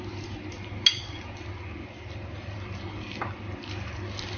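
Spoon stirring shredded chicken filling in a ceramic bowl, clinking and scraping against the bowl: one sharp ringing clink about a second in and a couple of fainter taps later, over a steady low hum.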